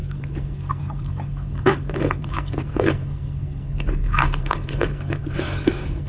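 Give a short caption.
Close-miked biting and chewing of a very hard piece of baked red clay bar: sharp, irregular crunches come in bursts as pieces are bitten off and ground between the teeth, with short pauses between.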